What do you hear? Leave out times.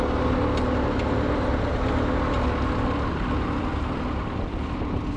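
Vintage Fordson tractor engine running steadily under load as it pulls a plough, with a faint mix of voices.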